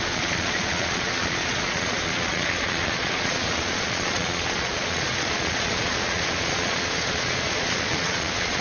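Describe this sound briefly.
Torrential rain mixed with small hail falling on a lawn and yard, a dense steady hiss that neither swells nor fades.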